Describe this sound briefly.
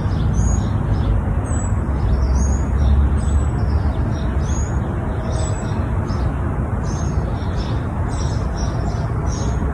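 Small birds chirping: many short, high chirps throughout, over a steady low background rumble.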